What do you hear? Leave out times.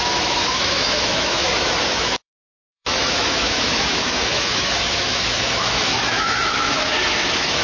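Steady rushing background noise with a few faint bird chirps over it.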